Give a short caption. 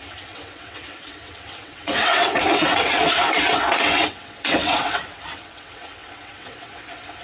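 Metal perforated ladle stirring and scraping in a metal kadhai of boiling sugar syrup, in several bouts.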